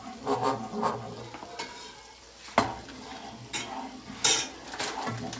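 Butter melting and sizzling in a frying pan while a wooden spoon stirs it, scraping across the pan with a few irregular knocks.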